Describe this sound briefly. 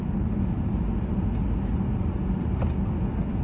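Cabin noise of a Boeing 737-800 taxiing after landing: a steady low rumble from its CFM56-7B engines at taxi idle and the airframe rolling over taxiway concrete, with a few faint clicks.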